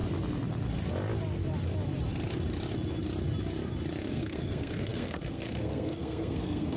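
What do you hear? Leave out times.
Many motorcycle engines running and revving at low speed in a slow convoy, with a crowd's voices shouting over them.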